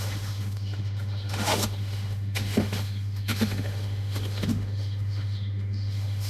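Shovel work with wet mortar on a cinder-block wall: scattered scrapes and knocks, with one sharp knock about two and a half seconds in, over a steady low hum.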